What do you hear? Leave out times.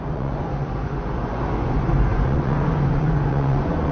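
BMW 335i's twin-turbo inline-six running under light throttle while cruising, with tyre and road noise, heard from inside the car.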